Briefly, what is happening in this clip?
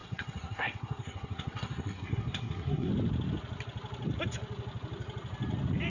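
A flock of sheep bleating as it passes close by.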